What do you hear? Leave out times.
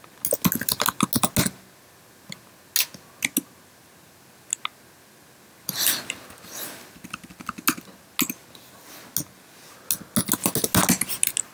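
Computer keyboard typing.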